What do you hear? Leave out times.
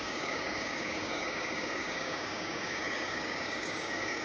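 Handheld hair dryer blowing steadily, drying a wet cat's fur: an even, unchanging whoosh.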